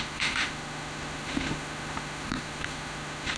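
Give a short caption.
About a dozen faint, irregular computer keyboard and mouse clicks over a steady background hiss.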